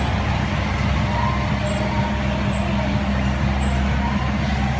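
A steady low mechanical hum made of several even, unchanging tones, with a light hiss above it.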